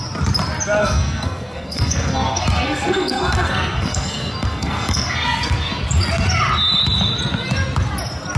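A basketball dribbled on a hardwood gym floor: repeated echoing thuds at an uneven pace, with short sneaker squeaks and the voices of players and onlookers in the large hall.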